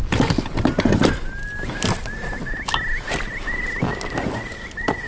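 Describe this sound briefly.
Knocks and thumps of outdoor gear being handled and packed.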